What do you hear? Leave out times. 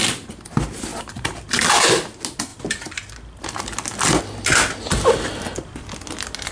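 Clear packing tape pulled off its roll in several noisy strips and pressed down onto a cardboard box to seal the flaps shut.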